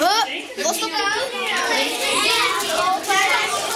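Many children talking and calling out over one another at once, a steady chatter of high voices overlapping.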